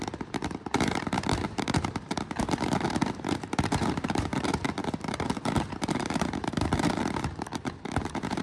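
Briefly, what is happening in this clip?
Aerial fireworks shells bursting in rapid succession.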